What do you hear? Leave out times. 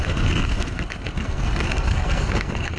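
Bass boat running at speed under its Mercury OptiMax 150 two-stroke outboard: a steady loud rush of engine, wind and water.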